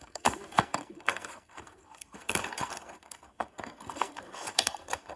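Handling noise of a Lego set being unpacked: crinkling plastic and irregular sharp clicks of small hard pieces.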